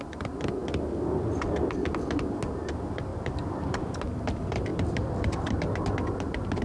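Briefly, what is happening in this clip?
Hammers tapping in hinoki cypress bark roofing.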